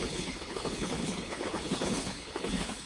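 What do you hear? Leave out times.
Long container freight train passing at speed, its wagon wheels clattering over the rail joints in a steady, even rhythm over a low rumble.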